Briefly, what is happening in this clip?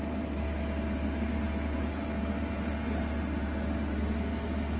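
Hydraulic power equipment running steadily under load, most likely the excavator's diesel engine and pump driving the pipe-bursting pull.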